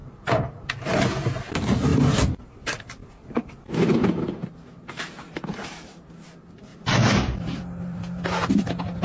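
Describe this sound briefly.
A run of sharp clicks and knocks from kitchen utensils and plastic organisers being handled and set in place.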